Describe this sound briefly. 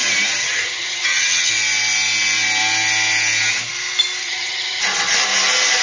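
POPOMAN 20V brushless cordless angle grinder, fitted with a metal cutting disc, cutting through metal rods and a metal bar: a steady high grinding noise of the disc on metal. It comes in several cuts.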